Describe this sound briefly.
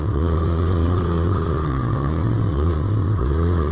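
Dirt bike engine running continuously while riding a trail, its pitch rising and falling with the throttle, heard close up from an on-board camera.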